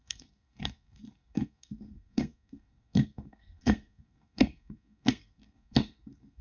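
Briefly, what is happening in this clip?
Thick slime being pressed, stretched and folded by hand, making sticky clicks and pops.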